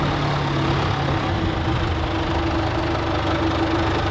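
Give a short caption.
John Deere 410C backhoe loader's diesel engine running steadily while the machine carries a stump in its loader bucket.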